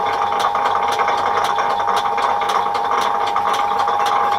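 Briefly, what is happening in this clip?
Old South Bend lathe running, its carbide tool facing a cast-iron brake disc, with a steady ringing tone and fast, fine ticking.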